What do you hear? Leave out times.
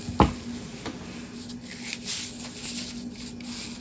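Hands handling laptop parts and a piece of packing foam: faint rustling and scraping.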